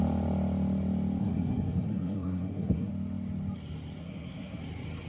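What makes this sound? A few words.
engine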